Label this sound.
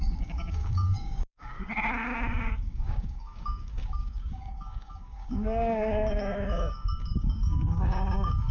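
sheep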